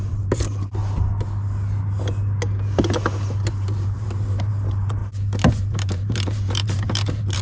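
Metal clicks and knocks of a 32 mm socket and breaker bar being worked on a BMW M57 diesel's plastic oil filter housing cap to unscrew it, with a quick run of clicks in the second half.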